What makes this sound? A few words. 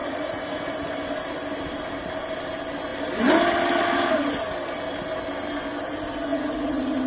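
electric motor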